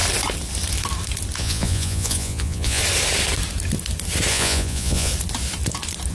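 Twigs crackling in a small folding wood-burning stove, with light clicks of metal tongs against a stainless steel cup as food is moved into it. Two soft rushing swells of noise come about three and four and a half seconds in.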